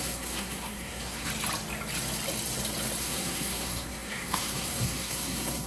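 Kitchen faucet running water into a stainless steel sink as dishes are rinsed under it, with a few faint clinks of dishes. The water stops shortly before the end.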